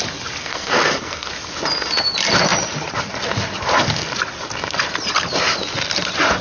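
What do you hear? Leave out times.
Pigs rooting through garden soil and weeds with their snouts, snuffling and rustling in uneven bursts.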